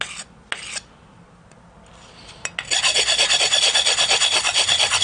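A hand-held abrasive stone rubbed along the edge of a steel knife blade to dull its accidentally sharpened edge. A few separate scrapes in the first three seconds, then rapid back-and-forth rasping strokes, several a second.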